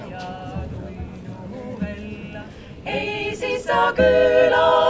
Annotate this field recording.
open stage at mooste theater, outside. women choir singing